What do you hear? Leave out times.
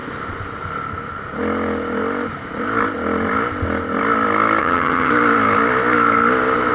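Motocross bike engines revving hard, the pitch rising and falling repeatedly as the riders accelerate and back off.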